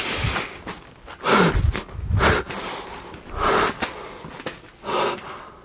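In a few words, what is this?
breathing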